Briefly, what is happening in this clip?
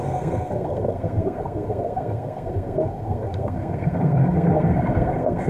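Scuba breathing through a regulator underwater, in a slow steady rhythm. Each breath is a short hiss of inhaling through the demand valve.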